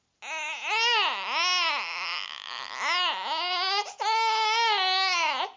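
A baby whining: several short whines that rise and fall in pitch, then a longer, steadier cry starting a little over three and a half seconds in.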